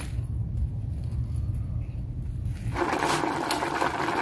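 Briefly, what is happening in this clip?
A low rumble with a faint click or two.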